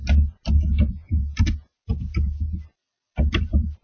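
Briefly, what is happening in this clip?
Common starlings fighting inside a nest box: scuffling and wing-beating.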